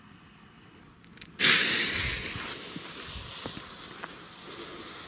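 A lit Weco Flashbang firework breaks into a sudden loud hiss about one and a half seconds in as it catches and sprays sparks. The hiss slowly fades while it keeps burning, with a few faint ticks.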